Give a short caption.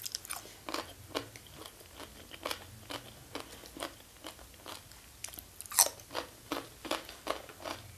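Close-miked chewing and crunching of food in the mouth.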